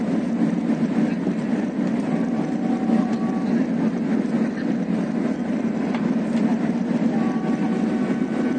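Steady low drone of a passenger ship's engines with rushing wind and water, heard from the open deck while under way.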